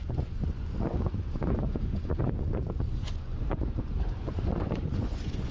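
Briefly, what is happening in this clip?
Wind buffeting the microphone, with irregular clicks and rustles of handling while a spinning reel is wound in on a retrieve.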